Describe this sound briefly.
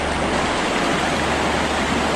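Shallow stream water flowing and splashing steadily over a pebble bed, with a low rumble that comes and goes beneath it.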